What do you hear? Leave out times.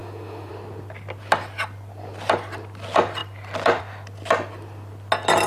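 Kitchen knife chopping on a cutting board.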